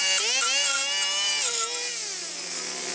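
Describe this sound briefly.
Small engine of a garden power tool running.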